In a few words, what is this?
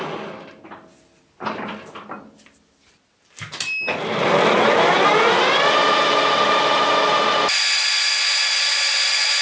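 lathe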